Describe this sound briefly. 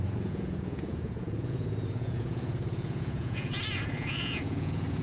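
A low, steady mechanical rumble runs throughout.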